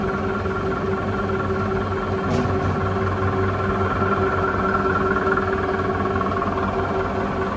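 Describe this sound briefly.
Label die-cutting and slitting machine running at a steady speed.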